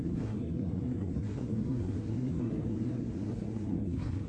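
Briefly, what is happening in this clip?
Sport motorcycle engine under way, buffeted by heavy wind rush on the microphone.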